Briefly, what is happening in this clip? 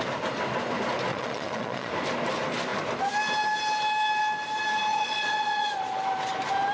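Narrow-gauge steam locomotives SKGLB No. 4 and Mh.6 working a train, with fast, steady chuffing exhaust beats.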